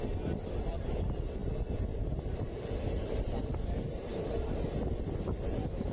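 Express passenger train running along the track: a steady low rumble of wheels on rail, with no distinct clicks or horn standing out.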